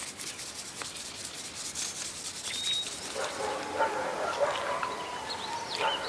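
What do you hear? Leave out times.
Dnipro-M electric heat gun running.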